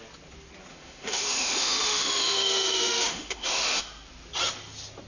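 Power drill driving screws to fix a woofer's frame to a speaker box: one long run of about two seconds with a slowly falling whine as the screw tightens, then two or three short bursts.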